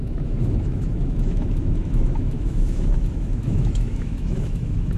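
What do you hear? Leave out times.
A car driving on rain-wet roads, heard from inside the cabin: a steady low rumble of engine and tyres, with faint scattered ticks of rain on the windshield.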